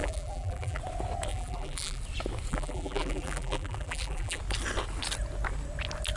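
Close-miked chewing of a mouthful of pork biryani eaten by hand, with irregular wet smacks and clicks of the mouth and fingers.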